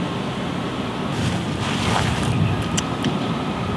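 Steady outdoor ambience by open water, mostly wind noise on the microphone, swelling a little in the middle.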